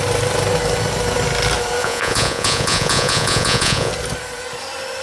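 Electric hand mixer running, its beaters churning a thick mascarpone and cream cheese mixture in a stainless steel bowl, with a quick run of about eight sharp knocks against the bowl a little past halfway. Near the end the churning drops away and only the motor's steady whine is left.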